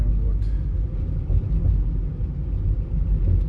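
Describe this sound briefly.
Steady low rumble of a car's tyres and engine, heard inside the cabin while driving slowly, with a few faint clicks.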